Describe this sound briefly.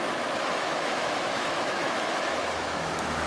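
Water rushing over a low river weir, a steady even roar, with a few brief knocks and faint distant voices over it.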